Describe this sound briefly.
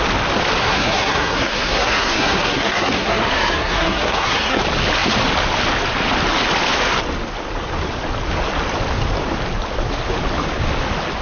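Wind buffeting the microphone and water rushing along the hull of a small sailing dinghy under way in a fresh breeze, in irregular surges.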